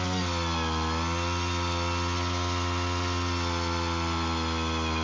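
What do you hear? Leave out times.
WSK 125 motorcycle's single-cylinder two-stroke engine running steadily with the bike standing still.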